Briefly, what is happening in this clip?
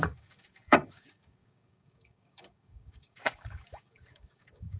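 Scattered small knocks and clicks of hands working fishing gear in a boat while a hook is rebaited.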